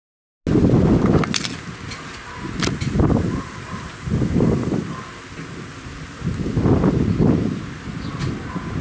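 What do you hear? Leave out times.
Strong wind buffeting the microphone in irregular gusts.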